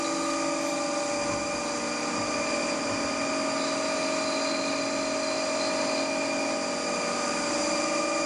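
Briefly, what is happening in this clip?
1999 Haas SL-30T CNC lathe with its spindle turning at a steady speed, giving a steady whine of several pitches at once, while the rough turning tool cuts the spinning workpiece.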